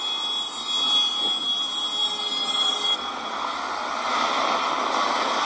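Large farm tractors driving slowly past, a steady noisy engine and traffic sound with a high continuous tone over it. The sound shifts abruptly about three seconds in.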